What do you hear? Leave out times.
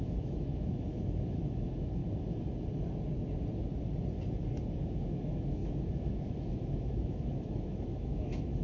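Steady low rumble of engine and airflow noise inside the cabin of an Airbus A321 in flight, picked up through the window glass by a suction-cup-mounted camera.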